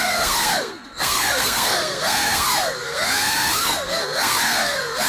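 GEPRC Cinelog 35 ducted 3.5-inch FPV cinewhoop's motors and propellers whining loudly, the pitch swinging up and down quickly as the throttle is worked, with a short drop about a second in.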